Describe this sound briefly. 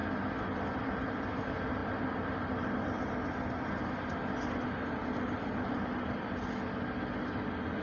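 Steady drone of a car driving at highway speed, heard from inside the cabin: a constant low engine hum under tyre and road noise, with no change in pace.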